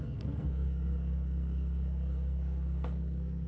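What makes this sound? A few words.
dishwasher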